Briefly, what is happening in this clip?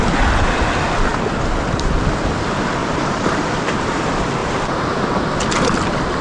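Steady rush of the South Platte River, running a little high.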